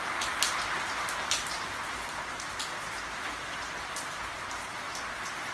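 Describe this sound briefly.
Steady rain falling, with individual drops now and then tapping close by as sharp ticks.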